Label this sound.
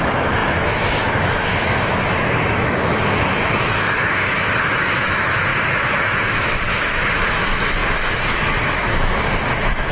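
airplane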